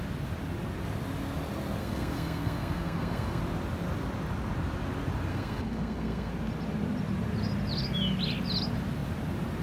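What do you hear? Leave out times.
Steady street traffic noise, a hum of passing and idling vehicles.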